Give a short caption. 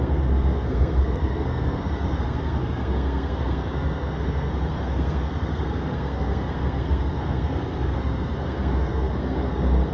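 Steady cabin noise of an airliner taxiing: a low rumble with an even hiss of engines and air over it, unchanging throughout.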